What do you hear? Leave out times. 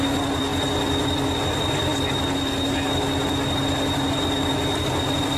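Hastings diesel-electric multiple unit 1001 idling at a standstill: a steady diesel rumble with a constant low hum and a thin high whine.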